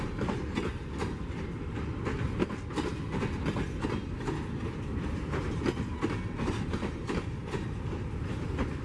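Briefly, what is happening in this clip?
Empty steel mineral hopper wagons of a long freight train rolling past: a steady rumble of wheels on rail, with frequent clicks as the wheels cross the rail joints.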